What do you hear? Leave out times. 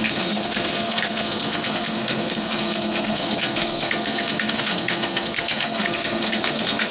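ProForm treadmill running.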